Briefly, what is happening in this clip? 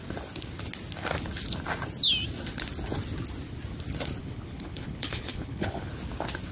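Campfire of dry sticks crackling, with irregular sharp pops and snaps throughout.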